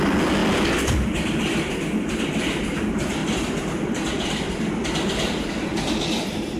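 R160 subway train running past close by, a steady rumble with its wheels clicking over rail joints about once a second, easing off slightly toward the end.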